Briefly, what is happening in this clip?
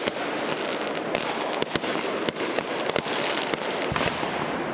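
Fireworks display: aerial shells bursting, many bangs and pops in quick succession without a break over a dense steady noise.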